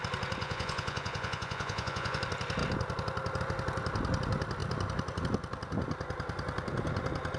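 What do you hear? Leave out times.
CC 201 diesel-electric locomotive (GE U18C type) running under power as it pulls its train away.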